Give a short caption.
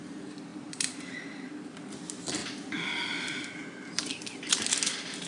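Light crinkling and small clicks of a plastic UV DTF decal sheet and acrylic keychain blank being handled and peeled by hand.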